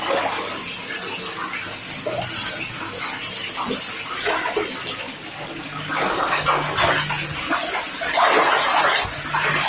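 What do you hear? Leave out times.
Pond water splashing and sloshing as a hand net is swept through it, with caught fish thrashing in the net.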